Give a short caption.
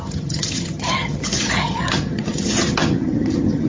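A small cardboard shipping box being torn open by hand, with repeated sharp rips of tape and cardboard and some crinkling of packaging.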